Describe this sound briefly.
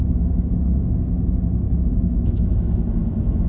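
Car driving on the road, with a steady low rumble of engine and tyres.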